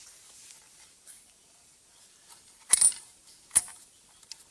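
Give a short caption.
Small clicks and clinks of hands working inside an LED flood light's wiring box, threading the nut onto the newly fitted photocell and moving its wires.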